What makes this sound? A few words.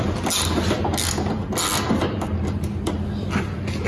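ratchet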